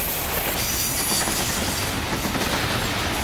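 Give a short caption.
Diesel freight locomotives running toward and past at close range, their engines rumbling.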